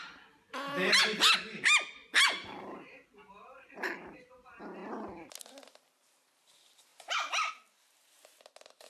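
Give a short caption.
Puppies barking.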